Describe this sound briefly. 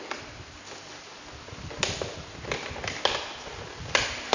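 Action figure packaging being handled and opened: a run of sharp clicks and crinkly taps at uneven intervals.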